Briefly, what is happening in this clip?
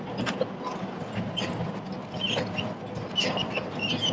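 Sany SY50U mini excavator digging: its diesel engine running steadily under load, with scattered clanks and knocks of the bucket and arm working the soil.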